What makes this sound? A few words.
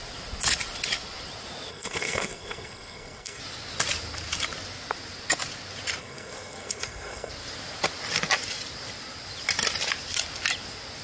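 hoe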